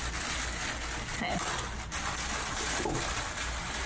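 Light crackling rustle of dry wreath twigs and tissue paper being handled, as a tie string is worked through the twigs by hand.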